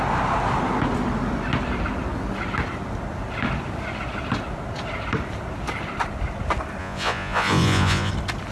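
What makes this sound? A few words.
basketball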